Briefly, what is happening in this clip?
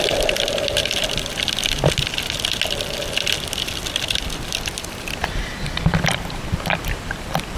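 Underwater noise picked up by a GoPro in its waterproof housing: a steady hiss crackling with many faint clicks.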